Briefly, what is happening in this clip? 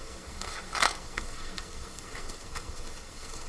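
Panini Prizm basketball trading cards being flipped through by hand, a scatter of light, irregular clicks and slides as the cards are moved one by one.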